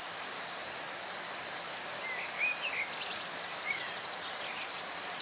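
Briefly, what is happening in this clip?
A steady, high-pitched insect chorus.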